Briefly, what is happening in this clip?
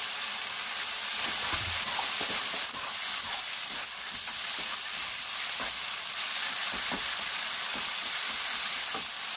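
Dried anchovies and shishito peppers sizzling in a frying pan while a silicone spatula stirs and scrapes them, with scattered clicks of the spatula against the pan.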